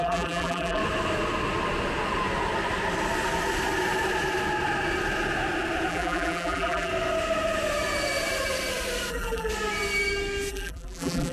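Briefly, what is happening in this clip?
JR East E531 series electric train pulling into a station. Its motors whine in several tones that fall steadily in pitch as it brakes to a stop, over the rumble of the running gear.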